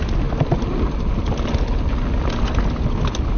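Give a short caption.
Mountain bike descending a fast dirt flow trail: tyres rolling, with frequent small clicks and rattles from the chain and frame over bumps, under constant wind noise on the camera microphone.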